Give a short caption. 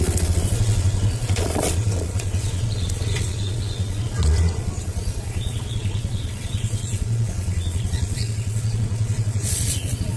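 Steady low hum in the background, with a handful of sharp clicks and taps from small parts being handled: worn angle-grinder carbon brushes and their holders.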